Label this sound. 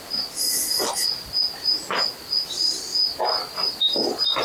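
chirping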